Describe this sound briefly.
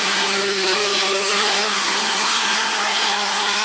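Engines of a pack of dirt-track speedway race cars running together at high revs, several pitches overlapping and wavering up and down as they race.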